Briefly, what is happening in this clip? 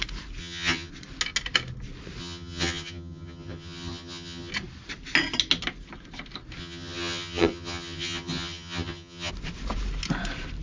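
Hands-on work on a scooter's rear wheel: metal parts and tools clinking, scraping and rubbing in irregular knocks.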